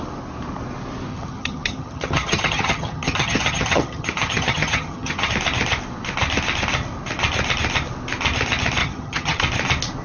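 Electric flopping fish cat toy wagging and flapping on a wooden floor: a rapid rattling flutter in bursts of about a second with brief pauses. It starts about one and a half seconds in after a couple of clicks and stops about nine and a half seconds in.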